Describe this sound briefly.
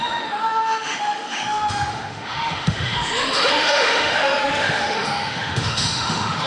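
An indoor volleyball match in a large gym: the ball being bounced and struck, with players and spectators calling out across the hall.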